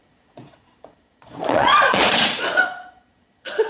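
A woman's loud, wordless vocal sound, its pitch sliding up and down, starting about one and a half seconds in and lasting about a second and a half. A short burst of voice follows near the end.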